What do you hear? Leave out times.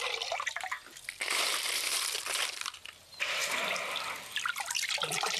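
Water streaming and dripping from handfuls of soaked glutinous rice as they are lifted out of the soaking water and dropped into a banana-leaf-lined steamer pot, coming in several separate spells with short pauses between.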